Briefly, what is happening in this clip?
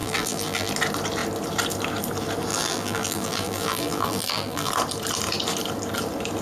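Jack Russell terrier chewing a raw turkey neck, the bone crunching and cracking in irregular sharp snaps and clicks.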